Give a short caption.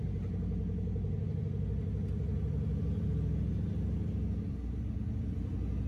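Jeep-bodied rock-crawler buggy's engine running under constantly changing throttle as it crawls up a steep sandstone ledge, its pitch rising and falling with each blip of the throttle.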